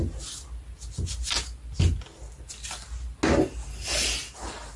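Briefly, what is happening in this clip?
Glue stick rubbed along paper edges, with the paper pressed and shifted on a wooden desk.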